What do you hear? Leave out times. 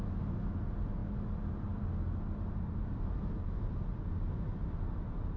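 Steady cabin noise of a Nissan X-Trail e-Power cruising at motorway speed, about 145 km/h: a constant roar of tyre and wind noise with a low, even hum underneath.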